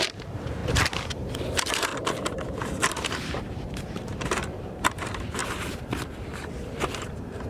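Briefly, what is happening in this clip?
Hands stuffing pouches into the nylon outer pockets of a Helikon-Tex Matilda backpack: continuous fabric rustling and scraping, broken by many sharp clicks from the pack's plastic buckles and clips.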